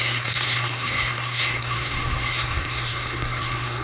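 Magnetic wheel of a Whee-Lo toy rolling fast along its wire rails as they are tilted back and forth: a faint rolling noise with a few light clicks, over a steady low hum.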